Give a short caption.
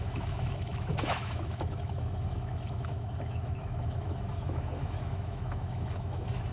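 A steady low rumble with a faint steady hum, as a rope is hauled hand over hand over a small wooden boat's gunwale to lift a crab trap, with a few sharp knocks against the hull.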